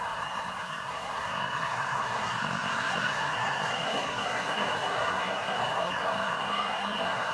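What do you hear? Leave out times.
Embraer 170 regional jet's twin GE CF34 turbofans running at taxi power.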